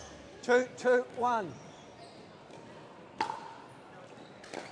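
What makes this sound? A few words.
pickleball paddle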